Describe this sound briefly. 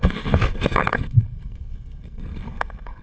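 Underwater sound picked up through a camera's waterproof housing: a faint steady hiss and low rumble.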